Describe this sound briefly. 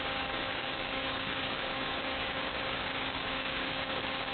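Steady faint hiss with a thin electrical hum, unchanging throughout: the self-noise of a sewer inspection camera's recorder.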